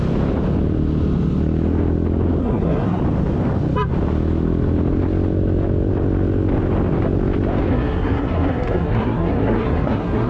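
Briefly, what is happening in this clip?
Motor scooter engine running under the rider as it pulls away and cruises, its pitch rising several times as it speeds up, with wind buffeting the microphone.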